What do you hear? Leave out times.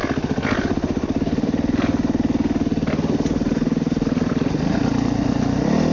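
Yamaha WR450F four-stroke single-cylinder dirt bike engine running steadily under load.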